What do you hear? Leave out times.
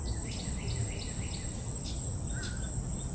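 A continuous high-pitched insect drone.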